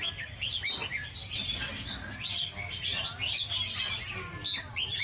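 Many caged red-whiskered bulbuls singing at once, their short chirpy phrases overlapping, over a steady low rumble, with a single click about a second in.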